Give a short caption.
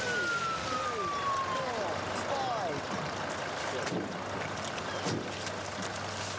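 Ambulance siren wailing as the ambulance arrives: one slow sweep that falls, rises.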